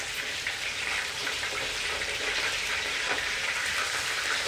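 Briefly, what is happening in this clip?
Marinated rohu fish pieces sizzling as they fry in hot oil in a kadhai, with a slotted spatula scraping as it turns them.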